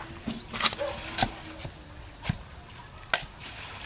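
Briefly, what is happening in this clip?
A shovel scraping and chopping into a heap of sand and cement being hand-mixed with water, in several irregular strokes.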